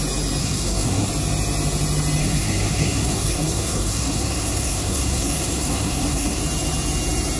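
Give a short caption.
Samsung front-loading washing machine in its spin cycle.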